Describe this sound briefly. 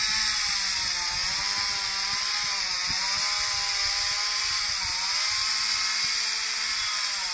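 Stihl MS 181 two-stroke chainsaw with a carving bar cutting into oak, its engine pitch rising and falling as the chain bites and frees in the wood.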